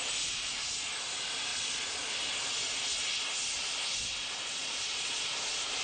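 Steam locomotive venting steam: a loud, steady hiss.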